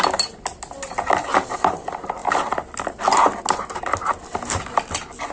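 Hands handling the accessories and packaging of an action-camera kit: irregular sharp clicks and taps of small plastic parts, with short bursts of rustling.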